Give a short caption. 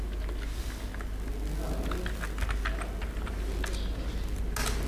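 Computer keyboard keys tapped at irregular intervals.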